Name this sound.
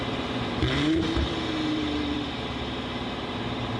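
car exhaust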